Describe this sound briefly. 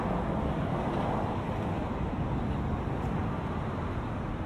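Steady city road traffic noise: a continuous hum of passing vehicles on an urban street.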